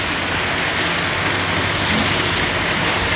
Sao Martinho de Sardoura, Portugal - São Martinho de Sardoura, Portugal
São Martinho de Sardoura, Portugal Mapa Sonoro do Rio Douro Douro River Sound Map
17 February 2014